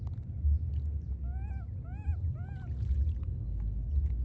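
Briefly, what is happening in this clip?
Short animal calls that rise and fall in pitch: a few scattered ones.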